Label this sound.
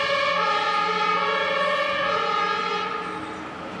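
siren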